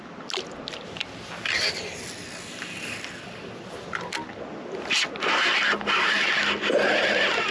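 Handling noise from a fishing rod and baitcasting reel: a few sharp clicks in the first half, then a longer, louder scraping rustle from about five seconds in.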